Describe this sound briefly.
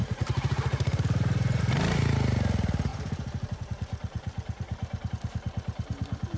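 Royal Enfield Classic 350's single-cylinder engine running and revved up and down several times in bursts while the bike is stuck in soft ground and being worked free.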